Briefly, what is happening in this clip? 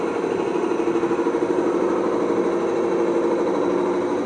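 Large lapidary core drill running steadily, its bit cutting down into a hard agate sphere preform.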